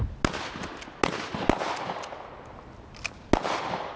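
Four gunshots at an open-air range, irregularly spaced, each cracking out with a short echo, with a few fainter, more distant shots between them.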